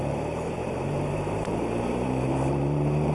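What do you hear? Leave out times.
Car engine accelerating, heard from inside the cabin.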